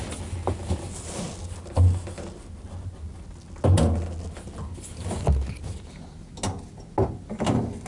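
A series of thunks and clicks from a top-load washer's suspension rod and tub parts being handled and fitted, with the loudest knock about four seconds in and a sharp click near the end.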